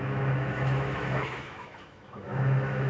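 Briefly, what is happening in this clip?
Top-loading washing machine in its wash cycle.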